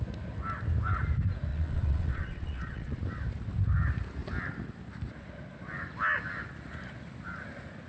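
Crows cawing in a string of short calls, the loudest about six seconds in. Low rumbles come near the start and again about three and a half seconds in.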